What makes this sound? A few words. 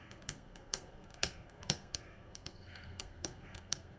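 embroidery needle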